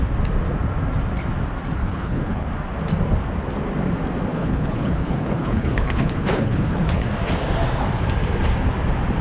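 Wind rumbling on an action camera's microphone during a bicycle ride, with tyre and road noise underneath. Scattered sharp clicks and rattles come through, most of them about five and a half to eight and a half seconds in.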